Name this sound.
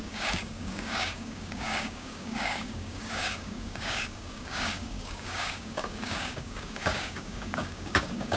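pet brush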